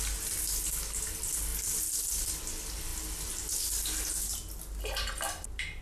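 Handheld shower sprayer hissing as it sprays water over a potted marigold and splashes onto a tiled floor, stopping about four and a half seconds in, with a shorter sound just after. A low steady hum runs underneath.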